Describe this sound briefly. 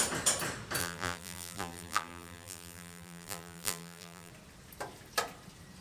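Hammering on a building site.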